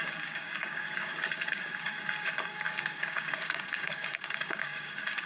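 Underwater ambience through a GoPro housing: irregular sharp clicks and snaps, scattered several times a second and loudest a little past the middle, over a faint steady hum.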